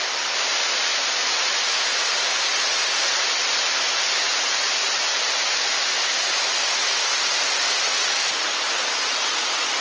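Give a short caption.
Waterfall: falling water making a steady rushing hiss.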